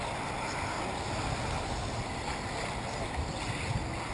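Wind buffeting the microphone with a low, uneven rumble over a steady background hiss.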